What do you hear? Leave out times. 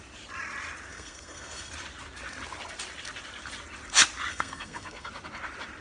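A dog panting softly in repeated breaths.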